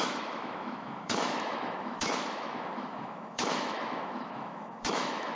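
Five pistol shots from a Sig P365, fired at an uneven pace roughly a second or so apart. Each is a sharp crack followed by a trailing echo that dies away before the next.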